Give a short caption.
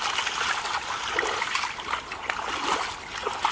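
Shallow muddy water sloshing, trickling and splashing as hands and feet work through a drained pool, groping for fish.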